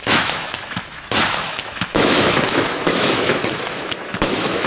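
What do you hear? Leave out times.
Zena Mayhem firework cake firing.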